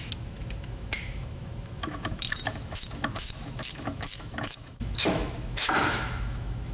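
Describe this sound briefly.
Hand ratchet wrench with a socket on an extension clicking as it drives a fastener into a drilled hole in a wooden board.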